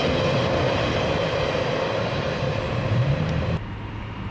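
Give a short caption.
A CSX train passing close by, its wheels clattering and rumbling over the rails.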